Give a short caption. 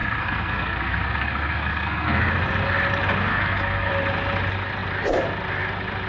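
Tractor diesel engine running steadily at low revs.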